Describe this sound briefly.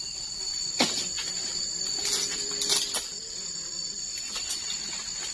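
Cut oil palm fronds being gathered and dragged over dry litter, giving irregular sharp crackles and snaps.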